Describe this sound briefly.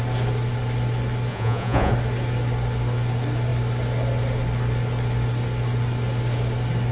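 Steady low hum of a quiet conference room.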